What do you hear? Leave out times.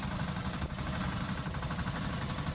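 Engine of an outrigger boat running steadily, a constant low drone with no change in speed.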